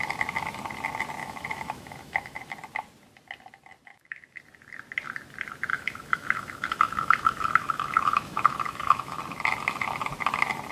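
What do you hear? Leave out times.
Linea Mini espresso machine pulling a bottomless shot: a steady crackling, trickling sound of espresso flowing.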